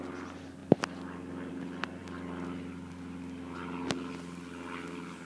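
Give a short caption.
A steady, low engine drone, with a few sharp clicks.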